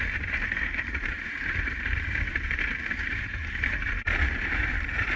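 Dog sled running over a packed snow trail: a steady hiss and scrape from the runners, with a low rumble of wind on the microphone. The sound breaks off for an instant about two-thirds of the way through.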